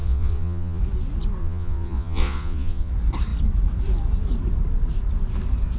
Unnamed Road, Louth, UK - grey seals ... donna nook ...
grey seals ... donna nook ... generally females and pups ... SASS ... birds calls ... skylark ... starling ... pied wagtail ... meadow pipit ... redshank ... dunnock ... curlew ... robin ... crow ... all sorts of background noise ...